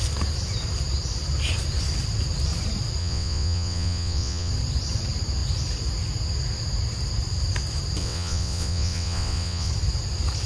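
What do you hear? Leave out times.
Insects trilling in one steady high tone, over a low steady rumble.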